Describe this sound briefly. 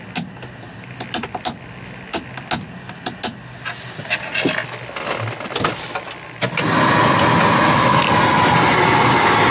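A series of sharp clicks from the cab's switches and key.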